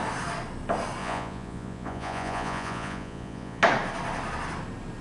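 Chalk drawing on a chalkboard: four strokes, each starting with a tap as the chalk meets the board and trailing off in a scratchy rub. The loudest comes a little before three and a half seconds in.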